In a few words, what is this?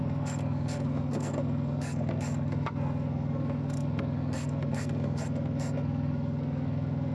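ratchet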